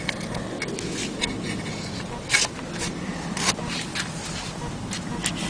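Handling noise: irregular light clicks and faint scrapes from hands and a handheld camera moving over the sewing machine, over a steady low background hum.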